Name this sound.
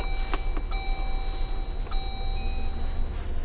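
car warning chime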